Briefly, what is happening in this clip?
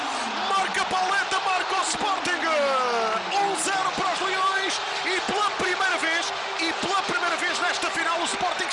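Indoor arena crowd cheering and shouting to celebrate a goal, many voices at once.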